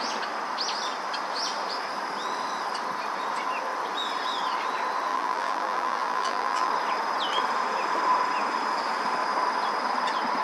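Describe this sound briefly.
Chinese grosbeaks (yellow-billed grosbeak) giving short, scattered chirping calls throughout, over a constant thin high tone and a steady hiss.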